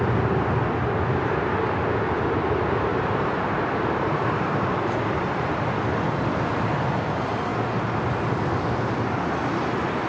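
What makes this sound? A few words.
traffic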